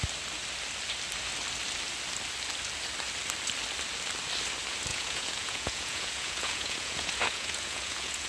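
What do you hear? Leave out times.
Heavy rain pouring down on leaves and a brick-paver patio: a steady hiss with scattered drop splats.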